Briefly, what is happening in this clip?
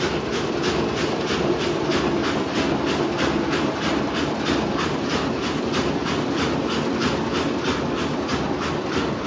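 Van de Wiele VTR33 carpet weaving loom running at speed: a loud, steady mechanical clatter.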